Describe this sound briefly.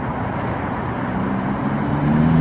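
A car's engine accelerating past.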